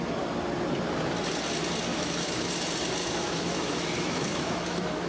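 A steady mechanical hum, with a hiss that starts about one and a half seconds in and stops about four and a half seconds in.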